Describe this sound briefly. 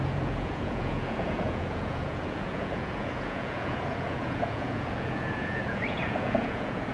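Chichibu Railway 5000 series electric train heard out of sight.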